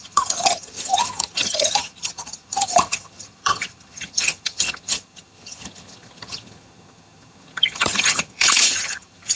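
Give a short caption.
Hands squeezing, poking and stretching glitter slime and clear jelly slime: irregular sticky crackles, pops and squishes.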